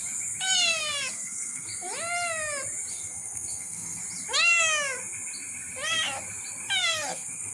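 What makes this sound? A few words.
cat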